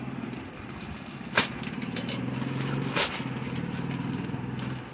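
A plastic courier mailer being cut open by hand, with two sharp clicks about a second and a half apart, over a steady low engine-like hum.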